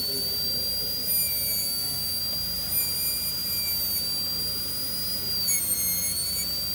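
High-speed air-turbine dental handpiece with a diamond bur, giving a steady high whine as it grinds the side of a model abutment tooth to flatten a guiding plane. The pitch dips briefly about five and a half seconds in.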